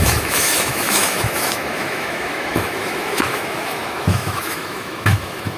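Soft footsteps of someone walking into a small stone hut, with two sharp knocks about three and five seconds in, over quiet room tone.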